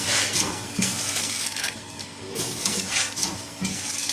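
A sealed clear plastic bag of puffed potato chips crinkling as it is picked up and handled, in irregular crackles, over a steady low hum.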